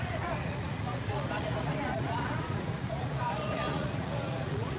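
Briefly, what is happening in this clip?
Motorcade traffic: a steady drone of vehicle engines and road noise with many overlapping, indistinct voices over it.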